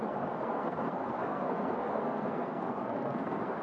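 Steady rush of wind and churning, breaking sea water alongside a ship, with wind buffeting the microphone.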